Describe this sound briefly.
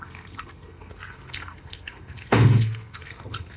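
Close-miked mouth sounds of a person eating braised beef bone marrow: a run of small chewing and lip-smacking clicks.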